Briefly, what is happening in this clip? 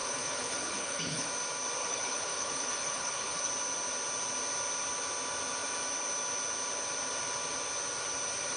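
Hafco HM 54GV milling machine running.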